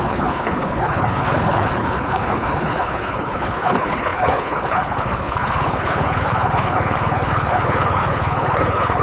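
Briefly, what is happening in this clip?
Motorcycle engine running steadily while riding over a rough dirt track.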